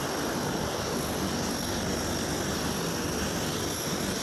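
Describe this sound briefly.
Convair 580's Allison turboprop engines running as the airliner taxis, a loud steady turbine whine with a high tone over the thrum of the propellers.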